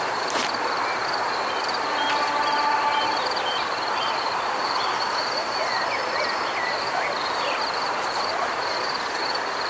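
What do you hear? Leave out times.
Evening outdoor ambience: scattered bird chirps over a steady high-pitched tone.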